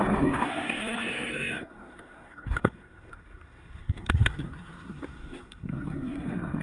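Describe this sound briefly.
Scuba breathing heard underwater: air drawn through a regulator and rushing bubbles of exhaled air, in a slow repeating breath cycle. A few sharp knocks fall between the breaths.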